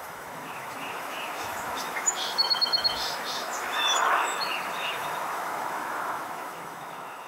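A small bird gives a quick run of about six high chirps about two and a half seconds in, over a faint steady outdoor hiss that swells briefly a little later.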